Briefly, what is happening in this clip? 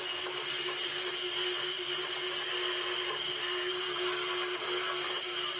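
Scroll saw running steadily while its blade cuts through plywood, a constant motor hum with a higher whine above it.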